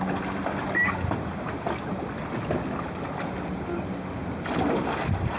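Swimming-pool water sloshing with small splashes, and a louder splash about four and a half seconds in as a child in a float ring jumps into the pool.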